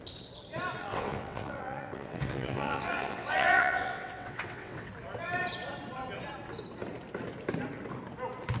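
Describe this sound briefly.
A basketball being dribbled and bounced on a hardwood gym floor, heard as scattered short thuds, under indistinct shouting from players, coaches and spectators.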